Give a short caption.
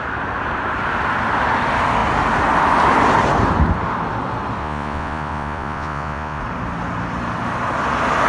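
Road traffic: cars passing one after another on a busy street, the tyre and engine noise swelling and fading as each goes by.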